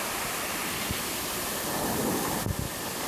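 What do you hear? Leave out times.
Sea waves breaking and washing up a pebble beach.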